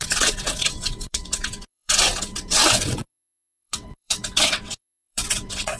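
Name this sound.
foil wrapper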